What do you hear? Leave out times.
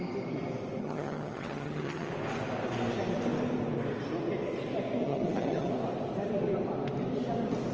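Voices talking throughout, with scattered short high pings and light clicks of a table tennis ball bouncing and being struck.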